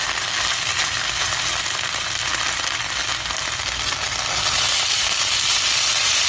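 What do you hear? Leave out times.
Skinless longganisa frying with garlic and onion in a pan, sizzling steadily while a metal spatula scrapes and clacks against the pan.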